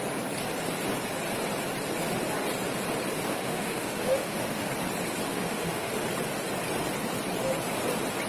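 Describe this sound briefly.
Steady, even rushing noise like heavy rain or rushing water, with a constant high hiss over it.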